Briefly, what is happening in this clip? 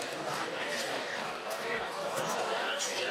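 A metal bar spoon stirring a cocktail in a glass tumbler, giving light clinks of metal on glass.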